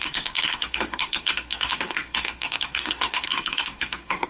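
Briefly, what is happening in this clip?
Typing on a mechanical keyboard with stock, unlubed Everglide Sakura Pink 45 g linear switches, in an Octagon V3 with an aluminium plate and GMK keycaps. It is a quick, continuous run of keystrokes, broken by a few brief pauses.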